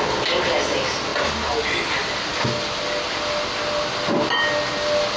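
A few light clinks and knocks, about four spaced a second or so apart, of a plate and cooking pot as chunks of raw beef are tipped into the pot.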